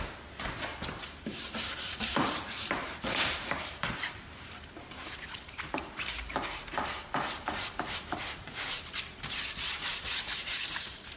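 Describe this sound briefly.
Cloth rag rubbing and wiping over the bare, weathered timber of a wooden bench backrest, a soft scraping hiss that comes in spells.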